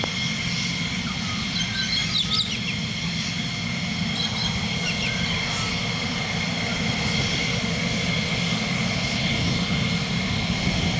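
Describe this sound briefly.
F-16D fighter jet engine running at taxi power: a steady high-pitched turbine whine over a low rumble, with two momentary drop-outs.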